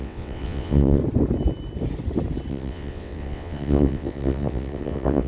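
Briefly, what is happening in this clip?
Steady low rumble of a diesel multiple unit idling at the station platform, with wind on the microphone.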